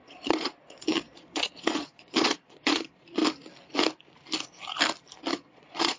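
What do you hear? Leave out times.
Hard clear ice being bitten and chewed close to the microphone, a rapid run of loud crunches.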